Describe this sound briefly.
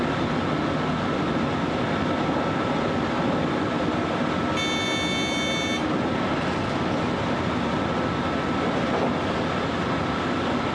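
Train running along the track at speed, heard from the front cab: a steady rumble and rail noise.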